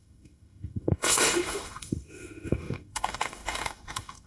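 Fishing slingshot shot: a sharp snap about a second in as the bands are released, with a short rushing hiss after it as the line runs out. From about two and a half seconds in comes a run of small clicks and rattles from the wrist reel.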